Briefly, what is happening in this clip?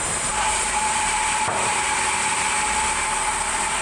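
Large vertical band saw running with a steady high whine as its blade cuts lengthwise through wooden planks, which are being resawn into pallet stock.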